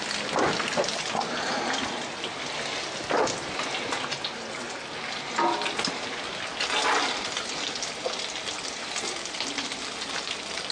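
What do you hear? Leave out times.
Bacon sizzling steadily in its grease on a Blackstone flat-top griddle, with repeated short clacks and scrapes of metal tongs on the steel cooktop as cooked strips are picked up.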